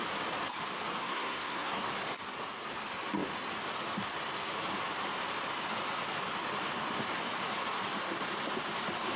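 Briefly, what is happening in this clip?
A steady high-pitched hiss with a few sharp plastic clicks as the car's ceiling grab handle is worked loose.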